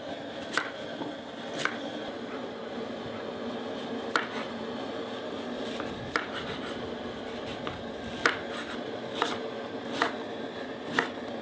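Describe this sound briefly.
A chef's knife chopping root vegetables on a wooden cutting board.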